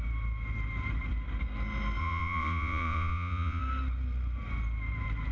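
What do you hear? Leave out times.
Street stock race car's engine heard from inside the cockpit under racing load.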